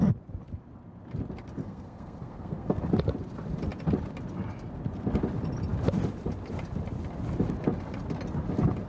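Toyota 4Runner rolling over a rough dirt forest road, heard from inside the cabin: an uneven low rumble broken by irregular knocks and jolts.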